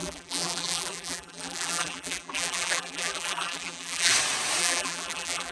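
Crumpled packing paper crinkling and rustling as it is handled and stuffed into a cardboard box, with a louder stretch of rustling about three and a half seconds in.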